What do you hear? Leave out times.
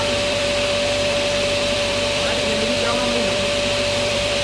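Sliding-table saw's motor and blade running steadily at speed with a constant whine.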